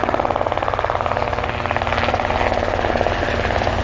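Radio-controlled model aircraft's motor and propeller buzzing in flight, a steady, rapidly pulsing drone.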